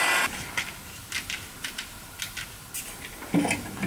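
Heat gun blowing with a steady hiss that cuts off about half a second in. Then faint light clicks and handling knocks from plastic electrical parts being fitted in a metal cabinet, a little louder near the end.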